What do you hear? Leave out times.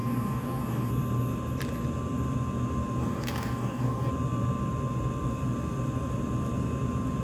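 Dental equipment running with a steady low hum and a faint steady high tone, broken by a few sharp clicks.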